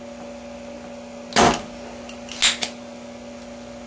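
Spring-loaded vacuum desoldering pump (solder sucker) firing with a sharp snap about one and a half seconds in as it pulls molten solder out of a circuit-board hole, then another sharp click followed closely by a smaller one about a second later. A steady low hum runs underneath.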